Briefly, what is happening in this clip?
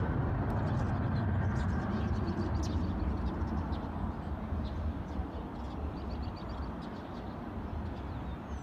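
Distant jet airliner's engine rumble fading away as it departs.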